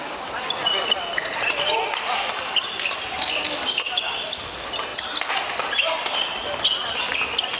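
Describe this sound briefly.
Badminton doubles rallies in an echoing sports hall: sharp racket strikes on the shuttlecock and a few shoes squeaking on the court floor, over spectators' talking and calls.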